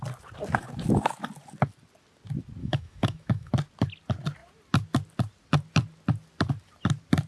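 Quail pecking grain off a board, a string of sharp, irregular taps of beak on board, several a second, with a denser patch of scratching and tapping about half a second in.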